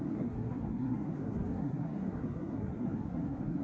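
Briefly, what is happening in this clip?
Steady cabin noise of a Boeing 737 jet airliner at cruise: an even, deep rush of engine and airflow noise heard from inside the cabin.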